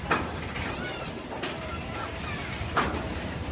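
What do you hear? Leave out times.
Thunderbolt steel roller coaster train running along its track overhead.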